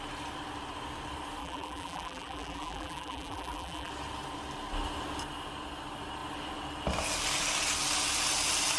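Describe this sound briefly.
Liquid bubbling at a rolling boil in a non-stick frying pan, over a steady low hum.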